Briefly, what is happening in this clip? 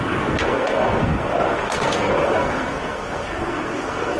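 Aerospatiale Squirrel helicopter hovering with an underslung load on a long line, its turbine and rotor running steadily, with wind noise on the microphone.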